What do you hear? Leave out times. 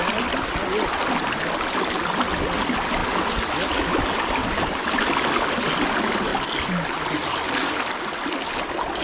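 Fast-flowing river water rushing around a wading angler's legs close to the microphone, a steady, even wash of water.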